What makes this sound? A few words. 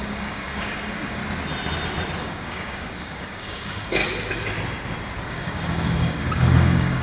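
rumble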